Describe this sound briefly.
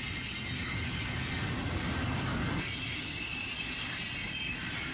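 Double-stack intermodal container train's well cars rolling past: a steady rumble of steel wheels on the rails, with high-pitched wheel squeal coming and going over it.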